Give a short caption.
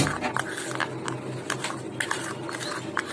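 Metal spoon stirring dry spice powder in a small bowl: irregular light clicks and scrapes of the spoon against the bowl.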